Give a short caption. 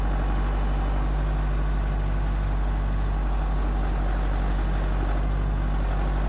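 Woodland Mills HM130Max portable band sawmill's gas engine running steadily while sawing a log.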